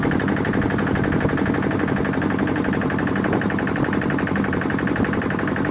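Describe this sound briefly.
Long-tail boat's engine running steadily under way, a loud, fast, even beat.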